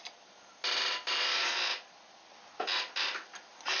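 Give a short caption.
Hex key turning a mounting screw in the motor's gear housing plate. It makes metallic clicks and scrapes as the key seats and the screw is driven in.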